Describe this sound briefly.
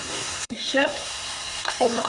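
Wooden spoon stirring chopped vegetables in a stainless steel frying pan as they fry in oil, a steady sizzle under many sharp clicks and short squeaky scrapes of the spoon against the pan.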